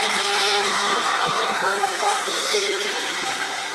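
Miss Geico 29 radio-controlled racing boat's brushless electric motor whining at speed on a 4S battery. The pitch stays steady and the sound fades slowly as the boat runs away across the water.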